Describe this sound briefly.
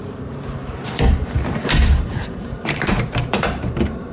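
A door being shut and a doorknob turned: a few sharp knocks and latch clicks.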